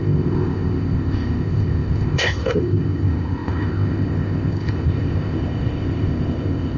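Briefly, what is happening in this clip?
Flair bartending tin and bottle clinking now and then as they are tossed and caught: a handful of sharp metallic clinks that ring briefly.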